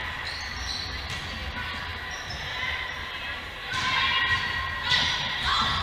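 Volleyball rally in a gym with a hardwood floor: the ball is struck with sharp slaps and sneakers squeak on the court, with players' and spectators' shouts swelling over the last couple of seconds.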